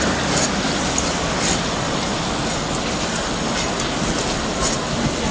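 Chicken pieces and whole tomatoes frying in hot oil in a karahi: a steady, loud sizzle over the rush of a gas burner flame, with a few light clicks of a metal utensil against the pan.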